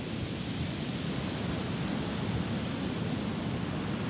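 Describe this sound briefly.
Ocean surf washing up on the beach, with wind rumbling on the microphone.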